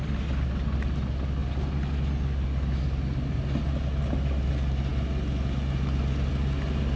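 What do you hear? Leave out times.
Diesel engine of a log-laden truck running at a steady engine speed, a deep, even drone close by.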